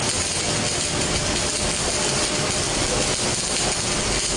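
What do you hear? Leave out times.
Steady workshop noise of welding work: a continuous dense hiss over a low machine hum, without letup.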